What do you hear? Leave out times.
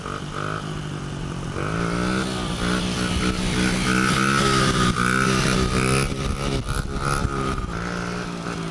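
Honda CRF50 pit bike's small single-cylinder four-stroke engine being ridden, revving up and dropping back again and again, with a steady engine drone underneath.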